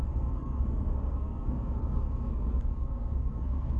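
Car driving along a highway, heard from inside the cabin: a steady low rumble of road and engine noise.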